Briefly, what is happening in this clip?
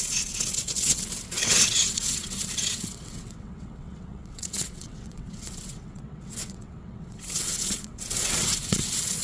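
Faceted glass crystal beads on gold-tone metal links clinking and rattling against each other as the necklace strands are handled and shifted on a cloth, in irregular bursts with a few sharper clicks. A faint steady low hum lies underneath.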